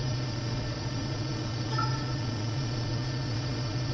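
Steady electrical mains hum, a low buzz with many overtones. A short faint tone sounds once about halfway through.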